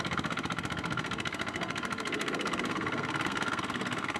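Kubota single-cylinder diesel engine of a two-wheel walking tractor chugging steadily with a fast, even beat, working under load as it hauls a trailer of rice sacks through deep mud.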